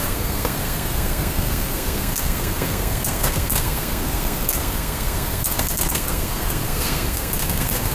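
Computer keyboard being typed on: sparse, irregular key clicks, faint, with a small cluster of quick clicks a little after the middle.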